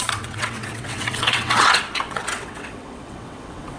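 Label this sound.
metal file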